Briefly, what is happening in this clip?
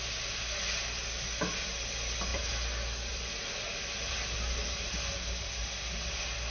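Shredded cabbage and carrot sizzling in hot oil in a stainless steel pot as they are stirred with a wooden spatula: a steady frying hiss.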